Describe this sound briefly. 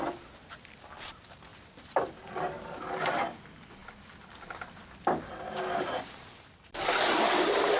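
Outdoor farm ambience.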